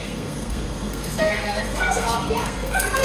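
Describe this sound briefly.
Indistinct voices talking in short phrases, with no clear words.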